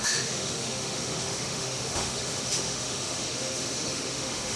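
Steady rushing noise with a low hum and a few light clicks.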